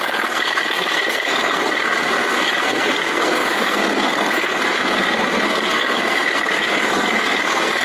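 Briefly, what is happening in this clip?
British Rail Class 25 diesel locomotive's Sulzer 6LDA28 six-cylinder engine working flat out at full power on a climb, heard as a steady, loud, unbroken engine sound. A steady high whine runs through it.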